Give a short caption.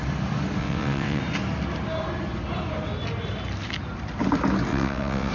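Steady low rumble of outdoor background noise.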